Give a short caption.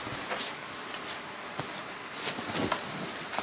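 Freshly bathed Yorkshire terriers rolling and rubbing in bedding.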